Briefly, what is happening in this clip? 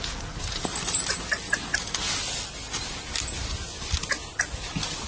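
Draft horse pulling a walking plough through soil: scattered clinks and knocks from the harness chains and plough.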